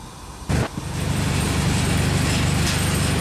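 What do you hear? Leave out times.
Gas burner of a soda kiln: a few faint knocks.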